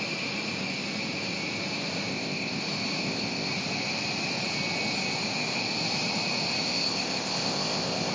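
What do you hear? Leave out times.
A B-1B Lancer's four General Electric F101 afterburning turbofans idling on the ground: a steady, high whine over a rushing hiss.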